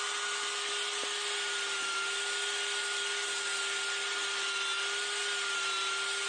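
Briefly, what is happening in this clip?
Angle grinder running steadily with a foam-backed sanding pad pressed against cast epoxy resin, giving a steady whine over the hiss of the pad rubbing the surface.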